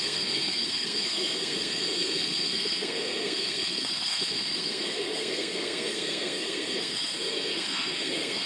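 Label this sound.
gas stove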